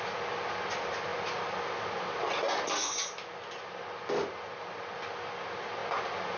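A pneumatic 2X rivet gun fires in short bursts about two seconds in. Sharp metallic clicks of handled tools and clecos come before and after it, over a steady shop hum.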